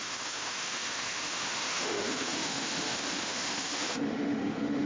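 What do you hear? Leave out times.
MIG welding arcs of an automatic pipe-and-flange welding line, a steady crackling hiss.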